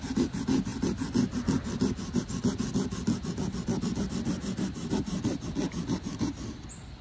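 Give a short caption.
Small serrated pumpkin-carving saw sawing through a pumpkin's rind and flesh in quick, short back-and-forth strokes.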